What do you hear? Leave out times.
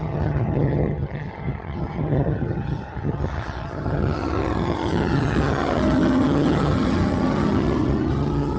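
Large-scale model DHC-2 Beaver's Moki 300 cc four-stroke radial engine and propeller in flight.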